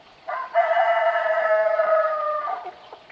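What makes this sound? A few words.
rooster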